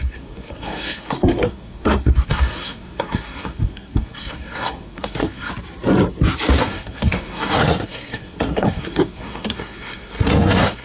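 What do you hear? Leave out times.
Paperback manga volumes being lifted out of a cardboard shipping box: irregular soft knocks, scrapes and rustles as the books slide against each other and the cardboard.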